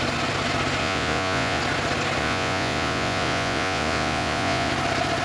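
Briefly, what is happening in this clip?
Engine-driven table circular saw running steadily while its blade rips weru wood lengthwise into boards.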